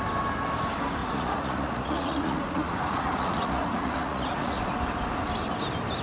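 Outdoor ambience: a steady low rumble with faint, scattered high bird chirps.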